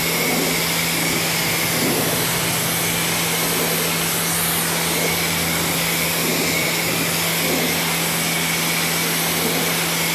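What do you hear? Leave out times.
Pressure washer running steadily, its motor humming under the constant hiss of the water spray as it rinses the car's paint.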